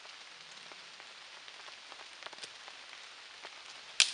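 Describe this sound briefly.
Steady rain, with about a dozen sharp cracks of dead sticks being snapped for firewood.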